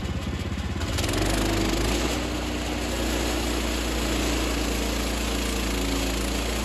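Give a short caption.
Woodland Mills HM126 portable sawmill's gasoline engine running steadily at speed.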